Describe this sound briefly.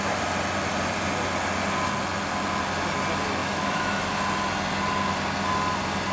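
Engine of a Layton Remote-Trax tracked mobile-home mover running steadily under load as it pushes a manufactured home into place.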